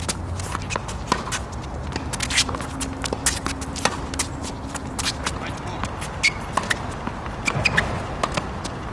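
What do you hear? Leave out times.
Tennis rally on an outdoor hard court.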